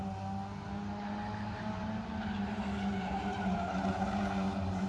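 A pack of 1450 saloon stock cars racing round an oval, several engines running hard together in a steady, wavering drone, with some tyre scrub.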